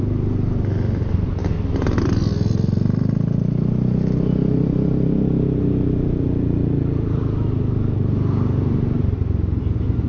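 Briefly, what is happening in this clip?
Yamaha XMAX scooter's engine running while riding, heard from the rider's seat.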